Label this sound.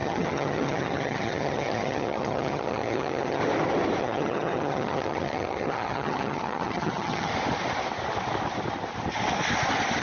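ocean waves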